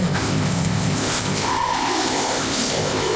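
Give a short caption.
Engines of several race cars running hard around the track, loud, their pitch rising and falling as they speed up and pass.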